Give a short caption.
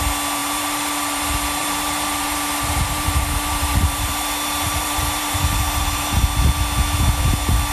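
Heat gun switched on.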